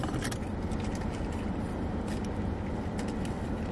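Steady low rumble of the parked car running, heard from inside the cabin. Over it come short clicks and rustles of a leather purse and wallet being handled, the loudest a sharp click right at the start.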